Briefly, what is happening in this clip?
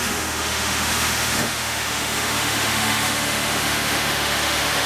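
Four-cylinder piston engine of a low-wing single-engine plane running with its cowling off, propeller turning.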